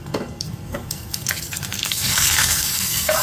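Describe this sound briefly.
Dried red chillies and curry leaves sizzling sharply as they drop into hot oil with browned cumin.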